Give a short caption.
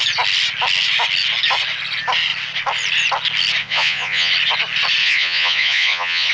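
A dense chorus of many birds calling at once from a large flock of waterbirds, short calls overlapping without a break.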